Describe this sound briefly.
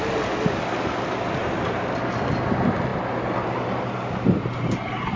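Marine diesel engines of a large motor yacht running steadily as it passes close by at low speed.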